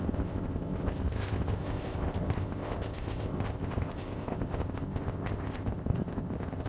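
Wind rushing over a camera mounted on the outside of a fast-running EMU local train, over the steady running noise of the train on the track with scattered rattling clicks. The coaches of an express on the adjacent track pass close alongside.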